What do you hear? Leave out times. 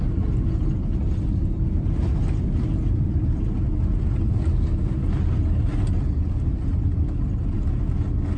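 Boeing 767-300ER cabin noise on landing.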